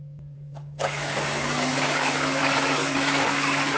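Electric hand mixer switched on about a second in, its motor rising briefly in pitch and then running steadily as the beaters whip eggs, sugar, SP emulsifier and vanilla powder in a bowl. A low hum is heard before it starts.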